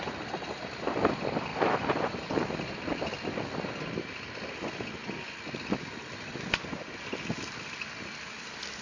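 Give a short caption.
Tracked excavator's diesel engine running while its grab drags felled hazel coppice stems out of a hedgerow, the brush crackling and rustling throughout, with a few sharper snaps of breaking wood.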